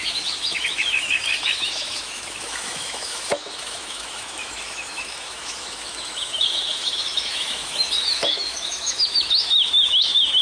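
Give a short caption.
Several birds chirping and singing in quick, overlapping calls, over the steady splash and trickle of water pouring from a bamboo pipe into a channel.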